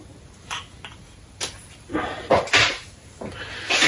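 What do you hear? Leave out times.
Hands handling plastic antenna parts and tools on a wooden worktop.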